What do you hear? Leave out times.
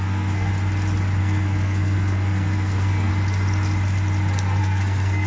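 Flake ice machine running, its Refcomp piston compressor and air-cooled condenser fans making a steady low hum.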